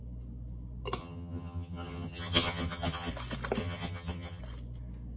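A hard-boiled egg shaken hard inside a glass jar: a single click about a second in, then a couple of seconds of rapid knocking and rattling as the egg hits the glass, cracking its shell loose for peeling.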